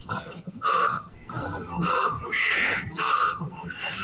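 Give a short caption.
A person breathing hard under exertion.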